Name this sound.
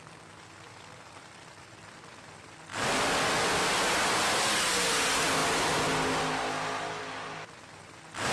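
drag racing car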